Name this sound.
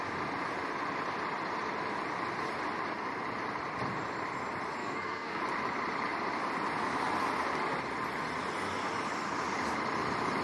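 fire engine siren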